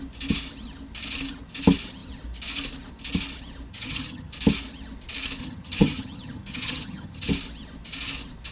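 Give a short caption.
midTbot ESP32 pen plotter drawing with a gel pen on paper.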